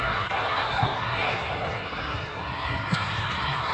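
Volleyball gym ambience: overlapping voices over a steady low rumble, with ball thuds and a few short squeaks.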